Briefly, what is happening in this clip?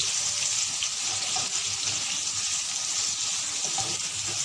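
Sliced onions sizzling steadily in hot oil in a frying pan, with a spatula stirring them and ticking against the pan now and then.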